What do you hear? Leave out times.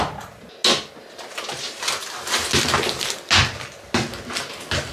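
A door being opened and shut indoors, with a run of sharp knocks and clatters from handling.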